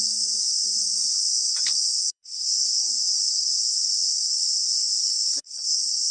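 Steady, shrill chorus of insects such as crickets or cicadas, broken twice by a brief dropout in the audio.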